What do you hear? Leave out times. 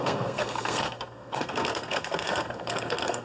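Plastic dog-treat bag crinkling and rustling as it is handled, in irregular bursts of crackles with pauses between, over a faint steady low hum.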